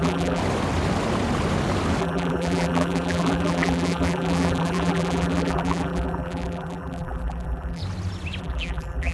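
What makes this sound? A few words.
waterfall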